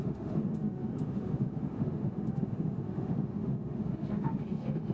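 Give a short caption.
Steady cabin noise of a jet airliner in flight, heard by a window over the wing: engine and airflow noise as an even low rumble that does not change.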